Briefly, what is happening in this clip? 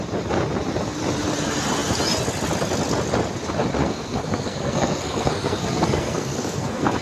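Steady rushing wind and road noise of a bus travelling at highway speed, picked up from a seat by the window.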